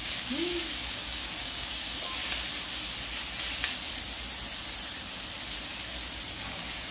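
Beef steak sizzling as it cooks: a steady hiss with small crackles of spattering fat.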